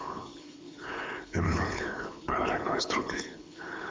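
A voice whispering a prayer in short, breathy phrases with pauses between them.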